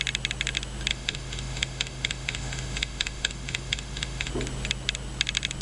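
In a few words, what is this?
ticking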